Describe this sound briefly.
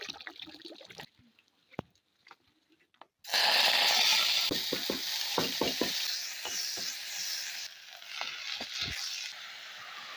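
Hands swishing watercress about in a basin of water, faint and broken.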